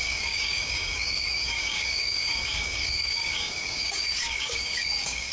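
Insects chirping in a steady high trill at two pitches, the higher one pulsing about once a second. A few sharp clicks come in over the last two seconds.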